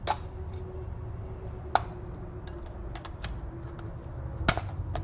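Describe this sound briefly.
Sharp snapping clicks as the spring clips holding the distributor cap on a BMW M10 four-cylinder engine are pried loose with a screwdriver.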